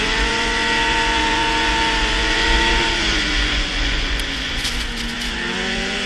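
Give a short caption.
Arctic Cat snowmobile engine running under way.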